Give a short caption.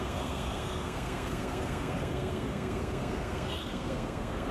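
Volvo B9R coach's diesel engine running as the bus pulls away, over a steady wash of highway traffic.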